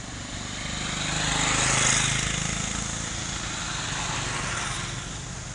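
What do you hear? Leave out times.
A motor vehicle passing on the road.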